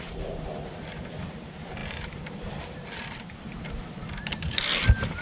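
Metal zipline gear (carabiners and trolley) clinking and scraping as it is handled, building to a clatter with a thump about four and a half seconds in.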